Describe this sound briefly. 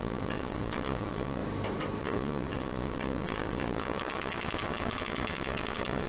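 Metal ratchet clicking. A few scattered clicks come first.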